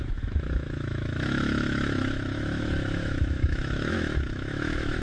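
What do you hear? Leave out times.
Race ATV's engine revving hard and easing off again and again over rough off-road terrain, with constant rattling and clatter from the chassis.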